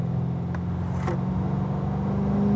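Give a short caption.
2011 Corvette Z06's 7.0-litre LS7 V8 at full throttle on a road course, heard over heavy wind rush.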